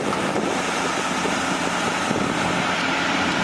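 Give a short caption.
Caterpillar 320C hydraulic excavator's diesel engine running steadily under load as the boom and bucket push against an overturned dump truck's bed.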